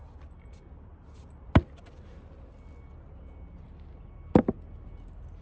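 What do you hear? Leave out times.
Walters axe splitting firewood rounds on a chopping block.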